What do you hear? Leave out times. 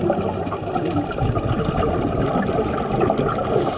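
Muffled underwater noise of scuba divers' regulators and rising exhaled bubbles, a steady gurgling and crackling heard through an underwater camera's housing.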